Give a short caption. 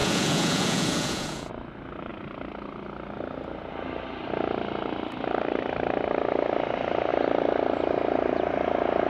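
Airbus Helicopters light twin-turbine helicopter running.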